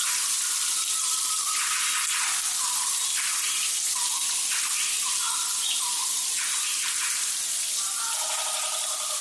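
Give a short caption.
Outdoor ambience sound bed.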